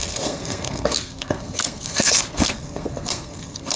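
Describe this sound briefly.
Slime being squished, folded and kneaded by hand in a glass bowl: an irregular run of wet clicks, pops and squelches.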